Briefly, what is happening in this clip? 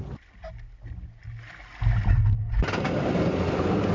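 Water sloshing and splashing close to a GoPro in a floating mount at the shoreline.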